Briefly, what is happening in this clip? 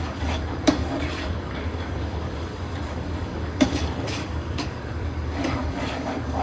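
A steel slotted spoon stirring and scraping watery masala paste in a nonstick frying pan, with sharp clinks now and then as it knocks the pan, over the faint sizzle of the masala cooking on the gas flame.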